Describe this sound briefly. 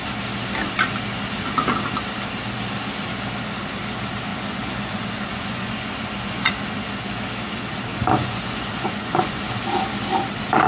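Stir-frying in a nonstick frying pan.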